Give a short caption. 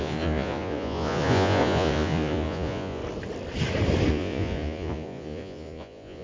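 Water splashing and sloshing with wind rumbling on the microphone, swelling louder a few times.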